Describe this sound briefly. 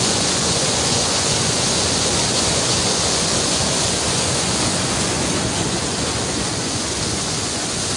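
Small waterfall in a hill stream: a steady rush of white water cascading over rocks.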